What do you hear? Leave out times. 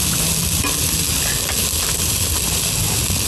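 Chunks of meat sizzling steadily over charcoal on a small round grill, with a few short sharp clicks.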